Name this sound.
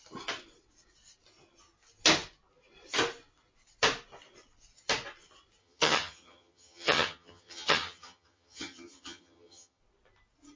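willow rod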